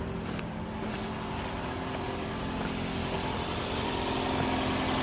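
Steady mechanical hum from the engine bay of a 2007 Toyota Camry Hybrid, growing louder toward the end, with a small click about half a second in. It is the ABS actuator pump running on and on, constantly trying to pressurize, which the owner takes for a failing ABS module.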